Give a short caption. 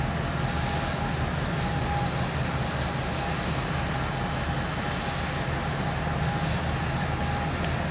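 Steady low engine rumble of ships passing close by: a large container ship under way at slow speed with a tug alongside. A thin steady whine sits above the rumble.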